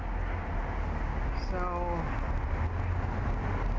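Cars passing on the street: a steady rush of road traffic noise. A short falling voice sound is heard about halfway through.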